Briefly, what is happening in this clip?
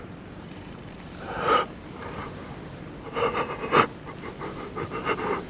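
A man's soft, breathy chuckling.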